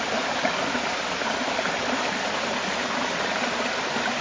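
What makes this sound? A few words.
stream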